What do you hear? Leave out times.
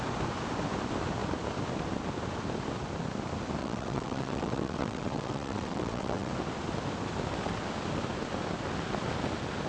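Steady wind rush buffeting the microphone of a camera on a motorcycle at road speed, with the motorcycle's engine faintly beneath it.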